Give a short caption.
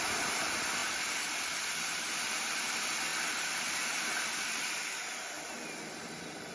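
FusionFlight ARC micro turbine generator running with a jet-like rush and a thin high whine.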